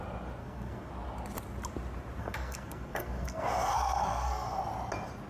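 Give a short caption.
A metal spoon clicking against an earthenware soup bowl as the eater takes spoonfuls of hot soup.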